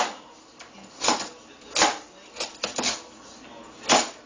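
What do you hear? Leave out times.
Chef's knife chopping a carrot on a plastic cutting board.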